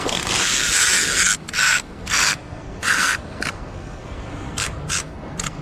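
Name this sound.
wind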